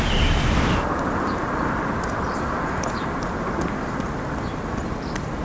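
Steady outdoor background noise, fairly loud at first and dropping suddenly to a quieter hush about half a second in, with faint scattered ticks after that.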